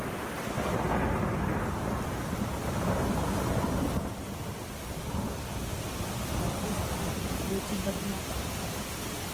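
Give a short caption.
Thunder over steady rain.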